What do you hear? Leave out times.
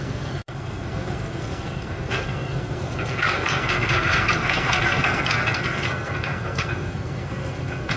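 A small coastal fuel tanker's diesel engine running with a steady low rumble as the ship manoeuvres alongside.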